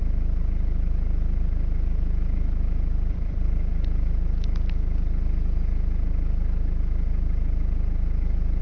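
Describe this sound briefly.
A car driving, heard from inside: a steady engine and road rumble.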